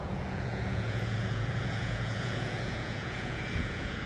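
Steady low drone of a distant engine: a constant hum that holds one pitch, over a light hiss.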